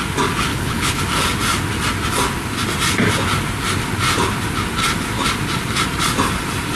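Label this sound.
paintbrush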